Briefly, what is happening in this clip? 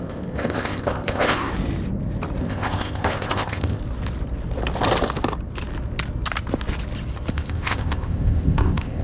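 A landed sea bass being handled in a landing net on paving stones.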